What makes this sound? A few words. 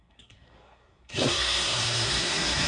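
power drill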